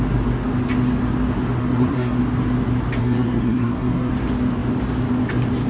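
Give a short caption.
Steady low mechanical hum from nearby equipment, with a few faint ticks.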